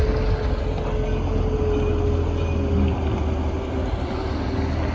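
A heavy diesel engine running steadily: a continuous low rumble with a faint steady whine above it.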